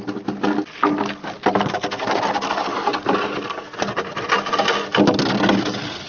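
Long bamboo poles dragged and shifted about: a rough scraping clatter with many hollow wooden knocks as the poles bump together and against the ground, easing off near the end.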